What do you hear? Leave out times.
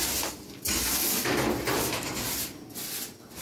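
Kitchen clatter: several knocks and bumps of things being handled.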